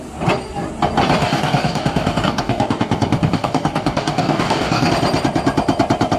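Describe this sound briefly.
Hydraulic rock breaker on a Doosan 225LCA excavator hammering rock in rapid, even blows, with the excavator's engine running underneath.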